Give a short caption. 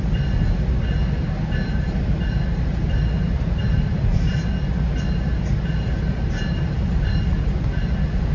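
GO Transit commuter train heard from inside a passenger coach: a steady low rumble of the train rolling along the track.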